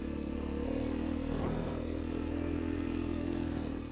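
Beta 430RR four-stroke single-cylinder dirt bike engine running at a steady pitch, heard from on board the moving bike. The sound cuts off suddenly near the end.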